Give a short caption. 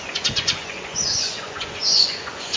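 Songbird chirping.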